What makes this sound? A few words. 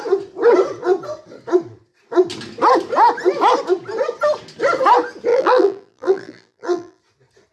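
dog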